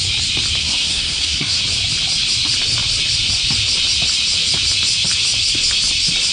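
Outdoor street ambience: a steady high hiss over a low rumble, with faint, irregular clicks.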